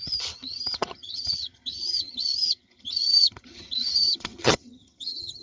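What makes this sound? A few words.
pigeon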